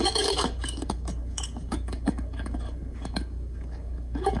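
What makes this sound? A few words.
glass jar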